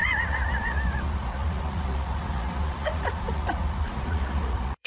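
A cat's high yowl that wavers up and down in pitch for about a second, then three or four short quick sliding calls about three seconds in, over a steady low rumble. The sound cuts off suddenly near the end.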